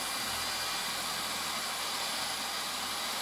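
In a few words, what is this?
drill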